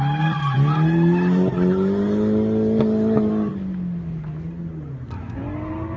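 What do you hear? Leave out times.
Drift car's engine revving up and down over and over as it slides sideways through the corners, with tyres squealing.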